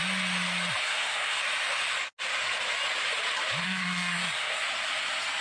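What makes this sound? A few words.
frying food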